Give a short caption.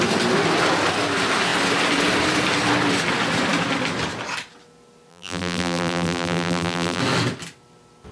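American Flyer model steam locomotive running on the layout's track: a steady whirr of its motor and gears with wheels clattering on the rails.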